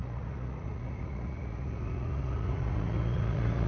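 BMW R1250RT's boxer twin engine pulling, its revs and level climbing gradually as the bike accelerates.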